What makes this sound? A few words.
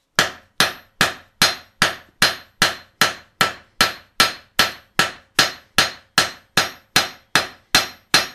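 blacksmith hammering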